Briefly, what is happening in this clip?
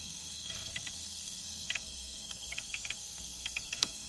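Net launcher's cam-driven latching mechanism compressing its coil springs.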